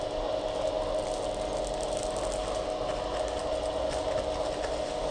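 A Becker tubular motor inside the roller shaft of a motorised clear-foil weather blind, running with a steady hum as it lowers the foil.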